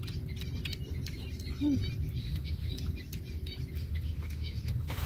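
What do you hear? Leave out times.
Two people chewing and crunching food, mostly raw cucumber, heard as many small soft clicks.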